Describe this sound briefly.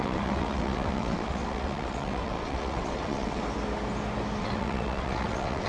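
Hydraulic excavator's diesel engine running steadily under working load over the rush of river water.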